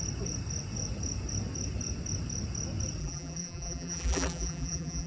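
A cricket chirping faintly and steadily in rapid, evenly spaced pulses over a low background hiss, with a brief soft noise about four seconds in.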